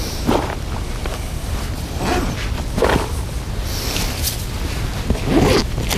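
A fabric bag being handled: a few short rasping zipper pulls and rustling of clothing, over a steady low rumble.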